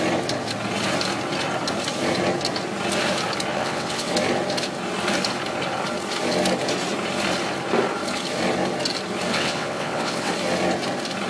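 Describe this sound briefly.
Small electric cement mixer running, its motor and drum gearing turning steadily while wet concrete and gravel tumble and clatter inside the drum.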